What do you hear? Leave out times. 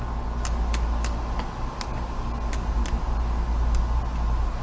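Metal-handled balisong being flipped, its handles and blade clicking and clacking against each other in irregular single clicks and quick runs, over a steady low rumble.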